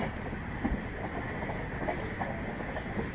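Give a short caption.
Passenger train running at speed, heard from on board: a steady rumble with wheels clattering and knocking irregularly over the track.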